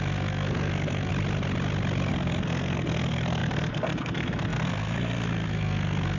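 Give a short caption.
Single-engine light plane's piston engine and propeller running steadily, freshly started by swinging the propeller by hand.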